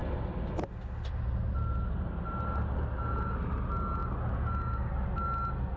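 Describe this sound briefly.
Tow truck engine running.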